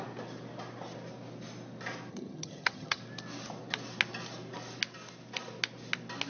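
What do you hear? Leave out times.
Dishes and cutlery clinking in a buffet restaurant.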